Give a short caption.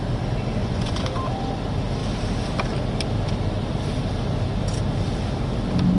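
Steady street and traffic noise with a few faint clicks.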